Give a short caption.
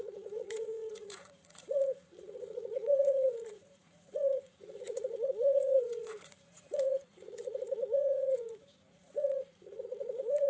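Barbary dove (ringneck dove) cooing over and over.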